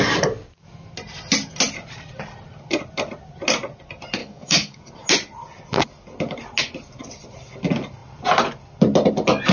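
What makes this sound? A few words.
power drill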